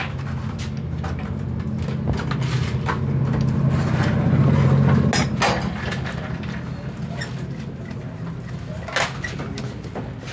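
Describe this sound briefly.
Metal clinks and clicks from buttonhole machine parts and tools being handled as a cutter-frame pin and screw are fitted.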